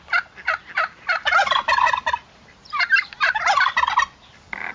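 A domestic tom turkey gobbling twice, each gobble a quick rattling run of short notes, the second starting about a second after the first ends.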